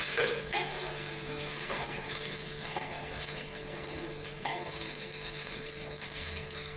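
A pancake sizzling quietly in oil on a hot nonstick griddle, with a few light taps and scrapes of a steel spatula against the pan and a faint steady hum underneath.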